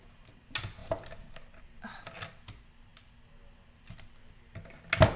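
Hands handling plastic cutting plates, metal dies and cardstock at a die-cutting machine: a sharp click about a second in, then rustling and scraping, and a louder knock near the end as the plate stack is set in the machine.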